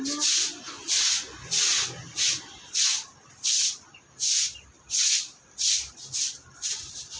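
Scrubbing a wet concrete floor with powder soap: repeated rasping strokes, about two a second, slowing a little midway.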